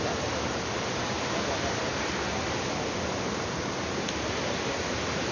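Athirappilly Falls' water plunging onto the rocks below: a steady, even rush of falling water.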